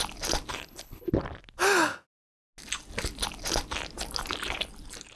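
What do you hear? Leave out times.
Crisp crunching bites and chewing of crunchy fried chicken, dubbed mukbang-style eating sounds, in two runs with short silences between.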